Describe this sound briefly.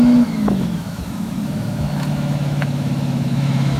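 Ford hardtop cars' engines running.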